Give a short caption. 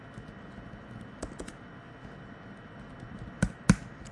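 Computer keyboard keystrokes: a few scattered key clicks.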